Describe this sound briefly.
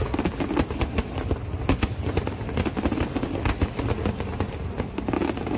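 Fireworks display going off.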